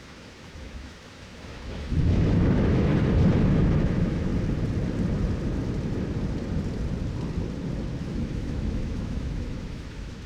Berlin Bürknerstr., backyard window - Hinterhof / backyard ambience
00:34 Berlin Bürknerstr., backyard window
(remote microphone: AOM5024HDR | RasPi Zero /w IQAudio Zero | 4G modem
Berlin, Germany, 23 August